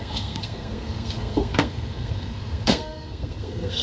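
Kitchen handling noise over a low steady hum: a few faint ticks and two sharp clicks, about one and a half and two and a half seconds in, the second louder and ringing briefly.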